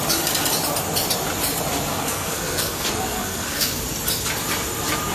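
Automatic LCD polarizer cleaning and attaching machine running: a steady mechanical hiss and hum with frequent, irregular sharp clicks and clacks from its moving parts.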